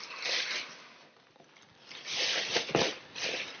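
Crinkly rustling as a loaf of bread is handled at the counter: a short burst, then a longer stretch of rustling from about halfway through.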